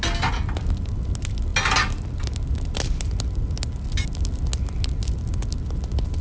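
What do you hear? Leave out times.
Sliced button mushrooms sizzling as they fry in a pan, with crackles and the clink and scrape of a metal spoon against the pan as they are stirred.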